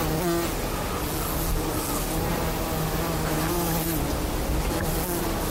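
Bees buzzing in flight, a faint low hum that wavers in pitch and fades in and out as they fly past.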